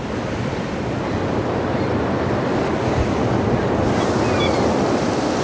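Black Sea surf breaking and washing up on a sandy beach: a steady rush of waves that swells gradually over the first few seconds.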